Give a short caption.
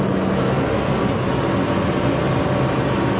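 Versatile 210 Nemesis tractor's diesel engine running as the tractor is driven around and backed up close.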